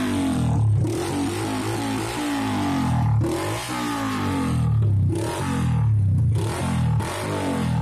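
Small motorcycle engine running through a homemade twin-pipe silencer, its throttle blipped about once a second so the exhaust note rises and falls back each time.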